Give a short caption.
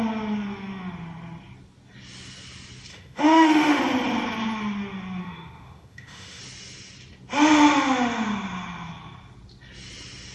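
A woman doing the yoga lion's breath: a loud open-mouthed 'haaa' exhalation with the tongue stuck out.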